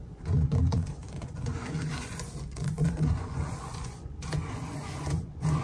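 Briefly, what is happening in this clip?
Long fingernails tapping and scratching quickly on a Mercedes-Benz's steering wheel hub and dashboard trim: dense runs of sharp clicks like typing, with short pauses between runs.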